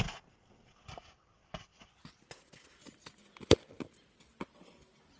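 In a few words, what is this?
football kick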